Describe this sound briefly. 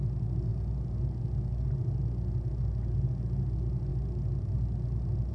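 Steady low mechanical hum that holds level throughout, with a few faint soft clicks scattered through it.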